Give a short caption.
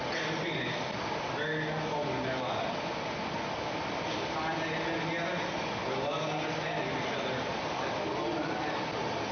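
A man's voice speaking, distant and hard to make out, in a large hall with low crowd noise.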